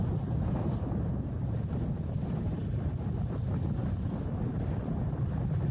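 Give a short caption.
Wind buffeting the microphone of a handheld camera while snowboarding downhill: a steady, loud low rumble with no distinct events.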